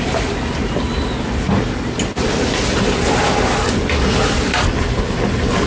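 Chicken masala sizzling in an aluminium pressure cooker pan while a wooden spatula stirs it. A few sharp knocks of the spatula against the pot, the loudest about five seconds in.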